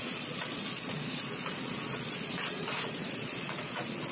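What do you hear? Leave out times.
Meat and noodles sizzling in a wide flat steel pan over a gas burner, with a metal spatula scraping and clinking against the pan.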